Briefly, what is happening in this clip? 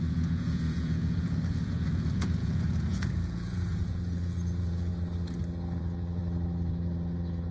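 Engine of a side-by-side utility vehicle running steadily as it tows a cow dummy.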